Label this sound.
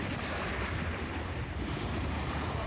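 waves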